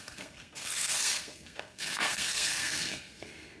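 A large sheet of paper being torn by hand in three long rips with short pauses between them.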